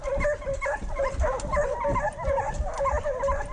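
A pack of boar-hunting hounds giving tongue: many short, overlapping yelps and bays from several dogs at once, steady throughout, as they follow the trail of a wild boar. Underneath runs a steady low rumble.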